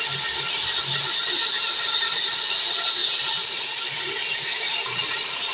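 Ginger-garlic paste sizzling in hot oil with fried onions and tomatoes, a steady hiss, while a spatula stirs it in the pan.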